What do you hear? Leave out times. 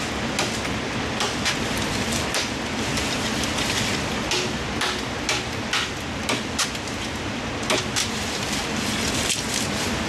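Large knife chopping green bamboo stalks.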